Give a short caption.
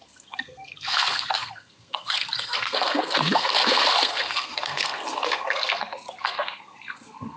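Water splashing as a hooked blue catfish thrashes at the surface beside a kayak.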